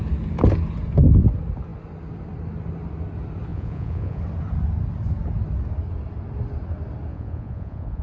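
A truck cab door being opened: a sharp click of the handle and latch about half a second in, then a heavier clunk as the door releases and swings open. A steady low rumble continues underneath.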